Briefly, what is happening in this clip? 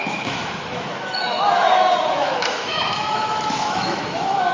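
Indoor volleyball play in a large, echoing gym: sharp thumps of the ball being hit, indistinct shouts and chatter from the players, and a few short high-pitched squeals.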